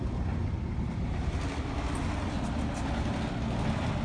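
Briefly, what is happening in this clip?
Wind buffeting a phone microphone, a steady low rumble.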